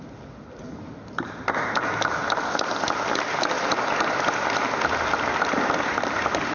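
Spectator applause at the end of a tennis match. It breaks out suddenly about a second in, with individual claps standing out, and is cut off abruptly near the end.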